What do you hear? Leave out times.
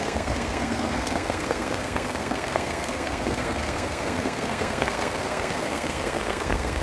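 Steady rain falling on wet stony ground, a dense patter of countless drops.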